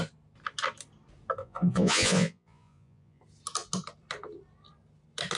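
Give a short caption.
Workbench handling of tools and small metal parts.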